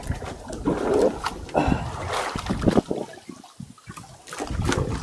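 Sea water splashing and sloshing against the side of a small outrigger fishing boat, in irregular surges with a brief lull past the middle.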